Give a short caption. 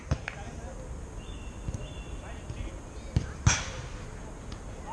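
A football being kicked on an artificial-turf pitch: about half a dozen sharp thuds at irregular intervals, with players' distant shouts in between. A steady low rumble runs underneath.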